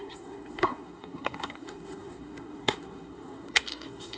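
Hard plastic clicks as the Hart pressurized cleaner's nozzle attachments are handled and snapped together: four sharp clicks at uneven intervals with a few softer ones between, over a faint steady hum.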